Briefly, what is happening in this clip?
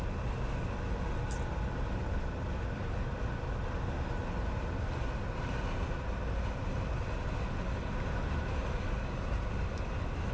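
Volvo semi truck driving at a steady pace: a continuous low engine drone with road and tyre noise and a few held steady tones above it, unchanging throughout.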